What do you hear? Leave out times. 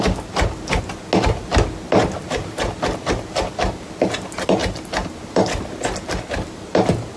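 Chef's knife chopping cooked mushrooms on a cutting board.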